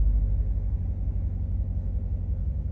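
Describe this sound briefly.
The 2016 Chevrolet Corvette Stingray's 6.2-litre LT1 V8 idling, a deep, pulsing rumble heard from inside the cabin.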